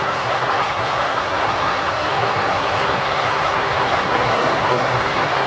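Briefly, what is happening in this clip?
Kitakami Line diesel train running steadily: an even rushing noise over a constant low engine hum.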